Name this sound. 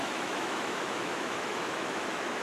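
rushing water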